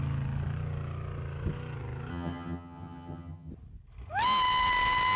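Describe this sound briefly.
Engine of a Chevy Blazer-based 4x4 truck running and revving as it drives in loose sand, the pitch rising and falling.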